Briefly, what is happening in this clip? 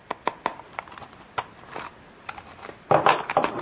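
A small plastic-wrapped candy box with a wire handle being handled: scattered short clicks, taps and plastic crinkling as the wrap is picked at.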